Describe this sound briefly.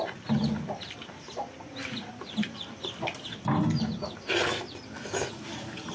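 Hand-eating sounds: fingers squishing and mixing fermented water rice in a steel bowl and picking curry off a steel plate, with sharp clicks, smacks and chewing scattered through.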